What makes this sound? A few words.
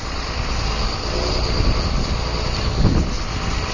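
tractor engine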